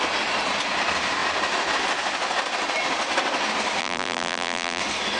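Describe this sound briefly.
Freight cars rolling past close by: a steady rumble of steel wheels on rail with the clatter of the cars' trucks, holding at one level throughout.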